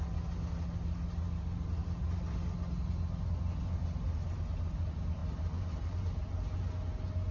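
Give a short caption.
Navistar VT365 V8 turbo-diesel of a school bus running under way, heard from inside the passenger cabin along with road noise, on freshly replaced injectors.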